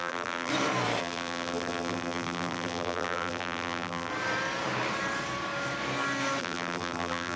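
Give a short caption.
Raptor 90 nitro RC helicopter flying 3D aerobatics, its engine and rotor note wavering up and down in pitch with each manoeuvre.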